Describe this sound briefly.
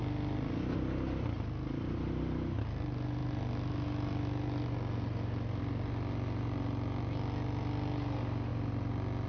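Small quad ATV engine running steadily at low speed.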